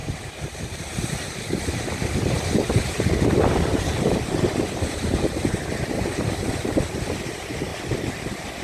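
Wind buffeting the microphone in irregular gusts over a faint, steady background hiss.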